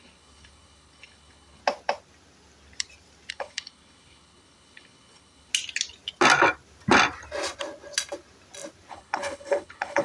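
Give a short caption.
Irregular clicks and light knocks of a small plastic toy train chassis and its tiny screws being handled, unscrewed and set down on a table as it is taken apart. A few sharper knocks stand out.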